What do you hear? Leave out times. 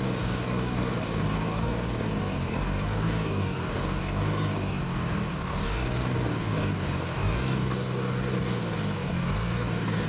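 Mitsubishi Fuso truck's diesel engine running at idle.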